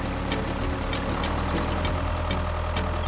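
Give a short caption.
Tractor engine running steadily.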